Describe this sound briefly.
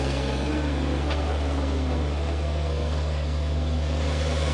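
Tractor engine running steadily while its front loader carries a round hay bale on a bale spear.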